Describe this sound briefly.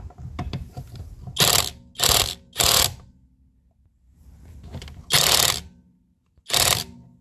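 Kamolee cordless impact wrench run in five short bursts, three in quick succession and two more later, its hammer mechanism rattling as it undoes a car's wheel nuts. The nuts had been done up hard with a pipe on the wrench, yet come loose without strain.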